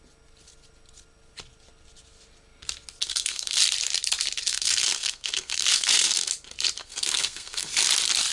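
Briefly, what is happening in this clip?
Plastic wrappers of trading-card value packs being torn open and crinkled.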